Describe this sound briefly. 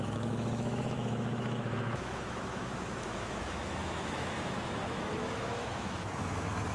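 Engines of classic American cars running as they drive off one after another, with a low engine note throughout.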